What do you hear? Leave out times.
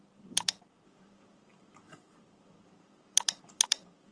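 Computer mouse clicking.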